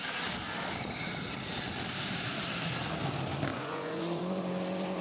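Subaru Impreza rally car driven hard on a gravel stage: the engine runs at high revs under a dense wash of gravel and dirt noise from the tyres. About three and a half seconds in, the engine settles into a steady held note.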